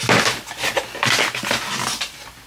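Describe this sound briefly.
Packaging being handled while products are unpacked: scattered rustles, taps and clicks.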